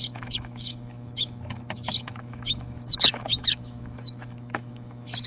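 Eurasian tree sparrows chirping in short, high, irregular calls as they feed, with a quick burst of loud chirps about three seconds in, over a steady low hum.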